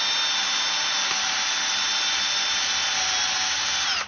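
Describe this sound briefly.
Bosch GSB 12V cordless drill running a step drill bit through the plastic wall of a junction box, with a steady motor whine.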